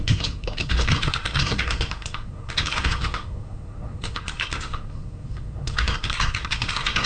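Typing on a computer keyboard: several runs of rapid keystrokes with short pauses between them.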